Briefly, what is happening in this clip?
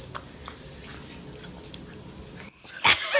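A baby's faint mouth clicks and smacks while chewing a bite of food over a low room hum.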